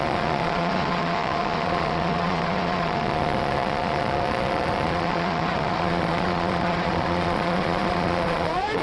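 Caterpillar 785C haul truck's large diesel engine running steadily under load, with a steady whine over an even roar. About eight and a half seconds in, the pitch sweeps sharply up and then settles lower.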